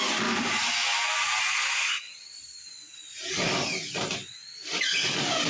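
Corded electric drill driving screws into a laminated particle-board cabinet top, its motor whining and sliding up and down in pitch as it speeds up and bogs under load. It stops for about a second around two and a half seconds in, then runs again in two bursts.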